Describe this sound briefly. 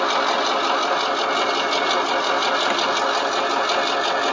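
Recorded diesel engine sound from the sound decoder of a Murphy Models 121 class model locomotive, playing through the model's small speaker and running steadily at an even level.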